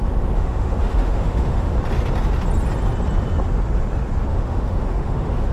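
A vehicle driving on a dirt road: a steady low rumble of engine and tyres on the unpaved surface.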